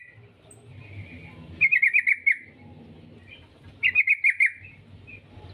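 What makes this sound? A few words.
bulbul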